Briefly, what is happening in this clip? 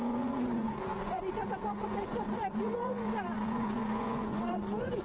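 Peugeot 106 rally car's engine heard from inside the cabin, pulling hard up through the gears from a standing start.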